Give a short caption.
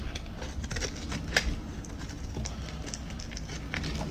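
Dry, crumbly bar soap being cut with a small blade: a steady run of crisp crunches and crackles as it breaks apart, with a few longer scraping passes.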